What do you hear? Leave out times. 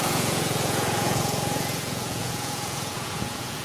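Steady outdoor background noise.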